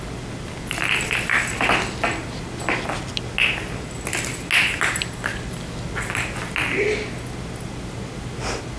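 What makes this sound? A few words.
plastic egg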